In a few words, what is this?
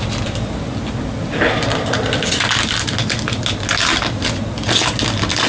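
foil wrapper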